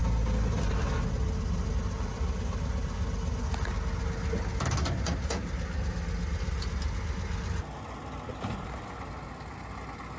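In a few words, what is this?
car engine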